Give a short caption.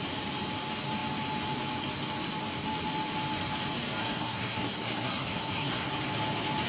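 Core-filled pillow snack production line machinery running steadily.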